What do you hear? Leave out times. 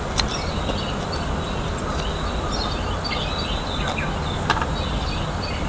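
Outdoor ambience of a steady, high-pitched insect drone with scattered bird chirps. Now and then there is a sharp click of a small knife cutting shallots and turmeric against a stone mortar.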